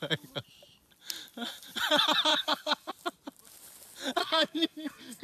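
A person laughing heartily in quick repeated bursts, in three bouts, loudest about one and a half to two and a half seconds in.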